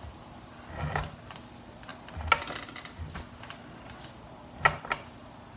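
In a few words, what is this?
handling noise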